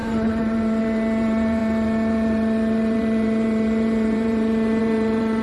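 Hydraulic power unit of a scrap metal baler running: a steady, pitched hum from the electric motor and hydraulic pump. A single sharp clank comes just after the start.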